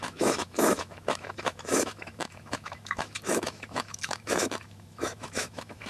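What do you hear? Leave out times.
Close-up eating sounds of spicy snail noodles (luosifen): noodles slurped up in quick bursts and crisp crunching as the pickled tribute vegetable (gongcai) is chewed, a dense run of short, sharp slurps and crunches.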